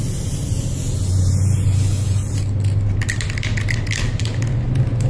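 Aerosol spray paint can hissing in a continuous burst for about two and a half seconds as a thin coat goes onto a cable-tie crown, then a quick run of sharp clicks.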